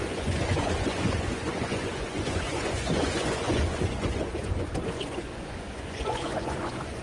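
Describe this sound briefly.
River water rushing and splashing over shallow riffles against a kayak's hull, with wind buffeting the microphone.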